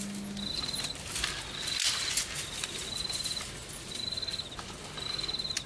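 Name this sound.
elephant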